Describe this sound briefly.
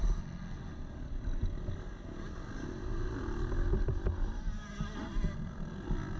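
KTM 250 SX-F motocross bike's single-cylinder four-stroke engine under way, its pitch rising and falling again and again as the throttle is opened and closed.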